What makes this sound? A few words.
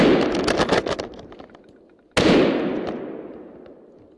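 rifle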